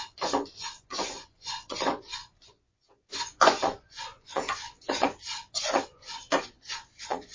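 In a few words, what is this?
spatula stirring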